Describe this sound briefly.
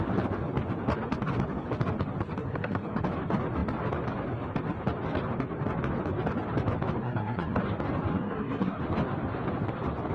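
Wind buffeting the microphone of a phone held at an open car window at road speed, a steady low rumble with constant crackling, over the road noise of the moving car on a wet highway.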